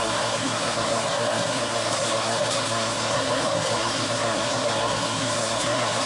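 Hydrodermabrasion facial machine's vacuum pump running with a steady hum of several held tones, powering the suction handpiece.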